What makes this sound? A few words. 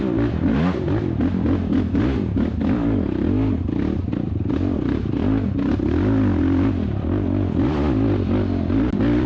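ATV engine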